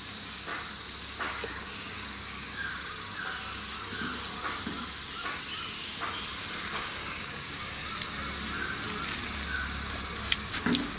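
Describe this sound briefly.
Cut citron pieces tipped from a bowl and pressed by hand into a plastic jar, with coarse rock salt sprinkled over them.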